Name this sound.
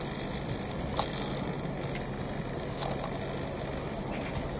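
insects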